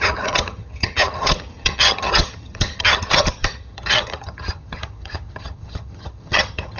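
Wrench loosening the packing gland of a Conval Clampseal globe valve: irregular metallic clicks and scraping, densest in the first few seconds and thinning out, with one sharp click about two-thirds through.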